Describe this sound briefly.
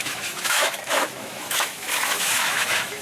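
Several long-handled shovels digging and scraping through wet mud and gravel, in irregular strokes.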